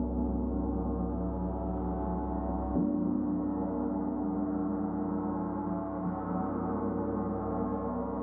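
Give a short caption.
Gongs played continuously: a dense, sustained wash of overlapping ringing tones.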